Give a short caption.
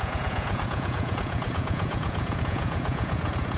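Single-cylinder Yanmar diesel engine of a Quick G1000 two-wheel hand tractor running steadily with an even, rapid chug while the tractor works through a flooded rice paddy on its steel cage wheels.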